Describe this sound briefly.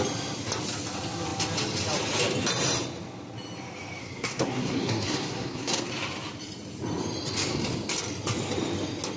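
2D CNC wire bending machine at work: its bending head and wire feed running with a constant stream of irregular mechanical clicks, knocks and metallic clinks of steel wire.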